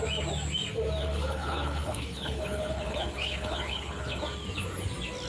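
Chickens clucking, with many quick, high falling chirps and a low steady hum underneath.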